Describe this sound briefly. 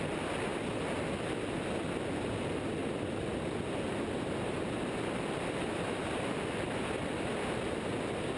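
Airborne XT Tundra weight-shift trike in steady cruising flight: the engine and pusher propeller drone under a constant rush of wind over the wing-mounted microphone, with no change in pitch or level.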